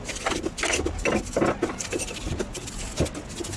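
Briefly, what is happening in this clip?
A small stiff brush scrubbing the grimy housing of a chainsaw that stands in a sheet-metal tray, in quick irregular strokes with scrapes and knocks.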